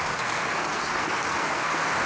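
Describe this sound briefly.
Heavy rain pouring steadily onto wet ground.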